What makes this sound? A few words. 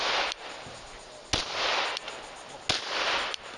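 pistol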